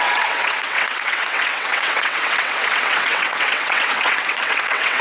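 Audience applauding steadily, a dense wash of many hands clapping at once.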